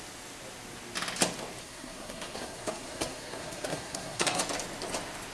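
Clicks and short scrapes of a screwdriver driving a T30 Torx screw into a tumble dryer's door hinge, starting about a second in, with the sharpest click soon after.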